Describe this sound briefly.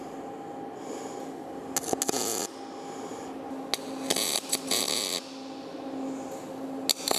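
Metal-shop fabrication noise.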